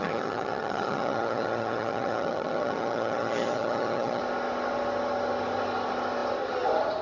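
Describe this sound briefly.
Diesel engines of a tipper truck and a bulldozer droning steadily, the pitch shifting a little as they work.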